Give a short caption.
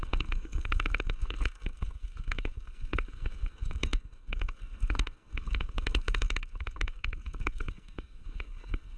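Mountain bike riding fast down a dry dirt trail: a constant rapid clatter and rattle of the bike over rough ground, with tyres crunching on dirt over a steady low rumble.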